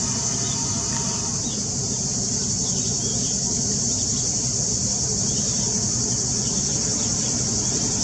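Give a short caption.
Cicadas shrilling in a steady, unbroken chorus.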